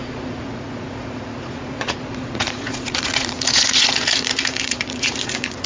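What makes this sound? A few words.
card pack wrapper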